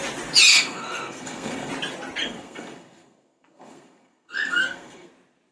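Lovebirds calling: a sharp chirp about half a second in, a couple of faint chirps after it, and a louder squawk near the end.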